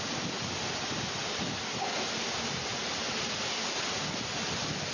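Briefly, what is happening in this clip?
Pakoda batter deep-frying in a large brass kadai of hot oil.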